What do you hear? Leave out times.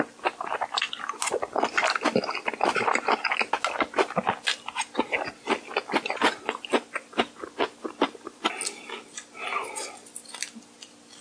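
Close-miked chewing of a mouthful of crunchy raw seafood from mulhoe, with dense wet crunches and mouth clicks.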